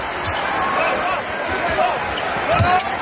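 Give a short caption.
A basketball being dribbled on a hardwood court, with short sneaker squeaks, over the steady noise of an arena crowd.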